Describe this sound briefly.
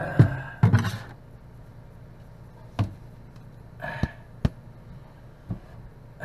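A plastic colander and a dish being handled in a stainless steel kitchen sink: irregular knocks and clunks, about eight in all.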